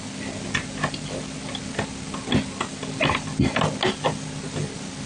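Light, irregular clicks and taps of a metal hook against the plastic pegs of a rubber-band bracelet loom as the bands are pushed down the pegs, with a few louder clicks around two and a half to three and a half seconds in.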